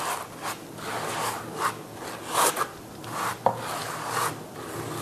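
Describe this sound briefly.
Small trowel scraping lime plaster onto a foam sponge roller over a plaster bucket: an irregular run of soft scrapes and rubs, loading the roller with lime before the first roll on the wall.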